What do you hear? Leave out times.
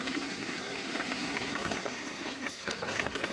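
Mountain bike descending a rough, rocky trail: steady tyre and rushing noise with rapid clicks and rattles from the bike over rocks and roots.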